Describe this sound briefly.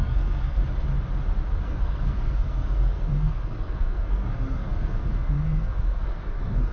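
Inside a moving car: steady low rumble of engine and road, with tyre hiss on wet pavement.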